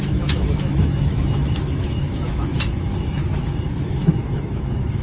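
Steady low rumble of a Boeing 737-800's cabin at the gate, with a few faint clicks and knocks.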